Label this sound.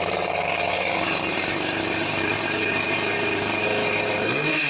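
chainsaw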